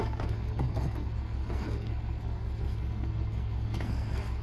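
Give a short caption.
Mack MR garbage truck's diesel engine idling steadily, with scattered thumps and clatter as trash bags and a can are tipped by hand into the McNeilus rear loader's hopper.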